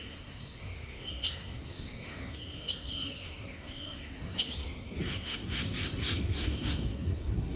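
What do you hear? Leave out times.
Birds singing and calling: short, sharp chirps scattered throughout.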